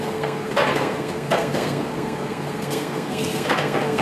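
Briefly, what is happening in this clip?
A metal spoon scraping and knocking against a clay bowl as bamboo-shoot salad is scooped out onto a plate.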